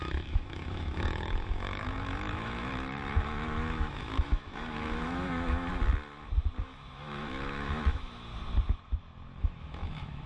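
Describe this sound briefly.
Motocross bike engine revving hard, its pitch repeatedly rising and falling as the throttle is opened and shut, with several brief drops in level. Under it runs a heavy low wind rumble on the microphone.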